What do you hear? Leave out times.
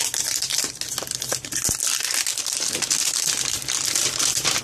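Clear plastic shrink wrap being torn and pulled off a Pokémon card tin, crinkling in quick, irregular crackles.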